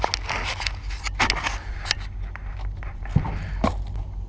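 Close handling noise from a body-worn camera: gear and clothing rustling, clicking and knocking as the player moves, with two louder knocks about three and three and a half seconds in.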